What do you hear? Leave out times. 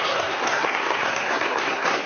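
Audience applauding.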